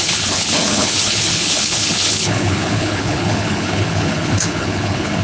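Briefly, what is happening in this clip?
Shredded cabbage, carrots and meat sizzling in a hot wok as they are stir-fried, with a spatula scraping and clicking against the pan.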